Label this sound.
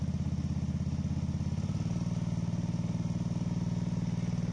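petrol engine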